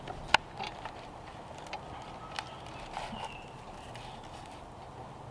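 Scattered clicks and taps of plastic serving utensils against an aluminium foil pan liner and crisp baked pastry, with one sharp click under half a second in, over a steady outdoor background.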